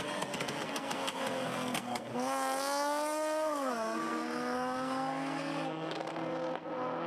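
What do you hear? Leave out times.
Drift car's engine revving hard, its pitch climbing and dropping several times as it accelerates.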